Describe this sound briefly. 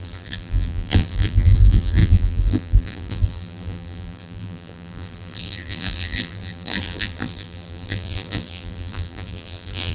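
Dry firewood sticks being handled and laid down: sparse sharp clicks and knocks of wood on wood, with rustling of dry leaves and grass between them.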